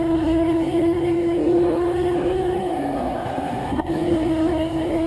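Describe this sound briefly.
1972 Triumph GT6's straight-six racing engine at full race pace, heard from inside the cabin. The revs climb and fall with several gear changes, dropping sharply at each shift.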